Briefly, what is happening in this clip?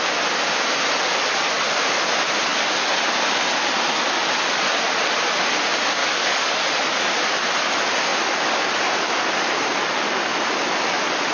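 Muddy floodwater of a river in spate rushing over a flooded road and through foaming rapids, a steady loud rushing that does not change.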